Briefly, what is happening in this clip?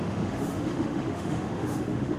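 Two-unit Docklands Light Railway train pulling away from the platform and running past.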